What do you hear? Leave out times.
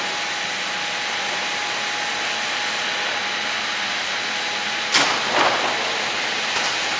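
Sawmill line machinery running with a steady drone and a faint whine, from the electric drive of a MEBOR VC 900 double-arbor multi rip saw.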